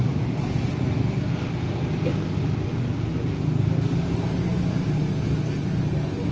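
City street traffic: motor scooters and cars passing on a wet road, a steady hum of engines under the hiss of tyres.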